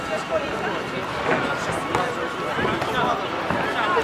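Players and spectators calling out during an outdoor football game, with a few short thuds of the ball being kicked.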